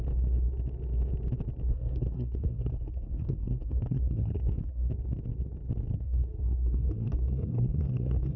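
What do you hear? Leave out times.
Riding noise from a road bike moving along an asphalt lane.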